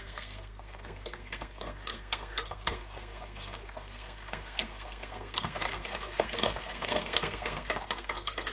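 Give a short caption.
Wire whisk beating thin cornbread batter in a stainless-steel mixing bowl: a fast, steady run of clicks and scrapes as the wires hit the bowl and stir the batter smooth.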